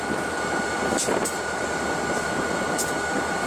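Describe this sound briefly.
Diesel locomotive running, heard from inside the cab: a steady mix of engine and running noise with a constant high whine and scattered sharp clicks, typical of wheels passing over rail joints.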